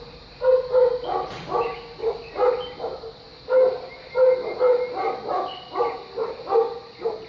Crowing sounds, Bird calls, Frogs chirping, Early morning
Zoom H2n MS+XY
Nantou County, Taiwan